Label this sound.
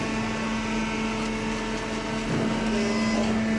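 hydraulic baler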